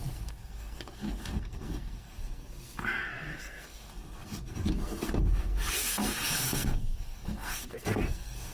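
A cardboard tissue box handled on a wooden shelf: rustling, with a few knocks against the wood, the sharpest about halfway through, and a second of hissy rustling just after it.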